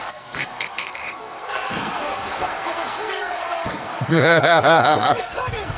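A man laughing heartily, a quick run of repeated "ha" bursts in the second half. Near the start there are a few short sharp thuds over a low background, the sound of the wrestling video playing.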